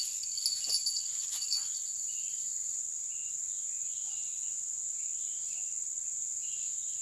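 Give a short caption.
Steady high-pitched drone of insects.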